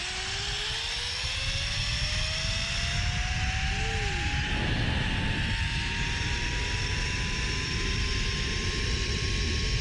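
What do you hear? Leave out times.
Zip line trolley's pulley wheels running along the steel cable.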